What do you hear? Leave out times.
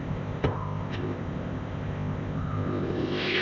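Hino rollback tow truck's diesel engine running steadily, working the winch as a van is let down the tilted bed.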